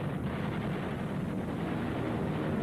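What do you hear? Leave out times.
Rapid, continuous machine-gun and cannon fire from attacking aircraft over the steady drone of their engines.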